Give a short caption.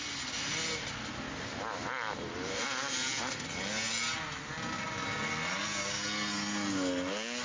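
Enduro dirt bike engines revving hard off-road, the pitch climbing and dropping again and again as the throttle is worked, with more than one bike heard at times.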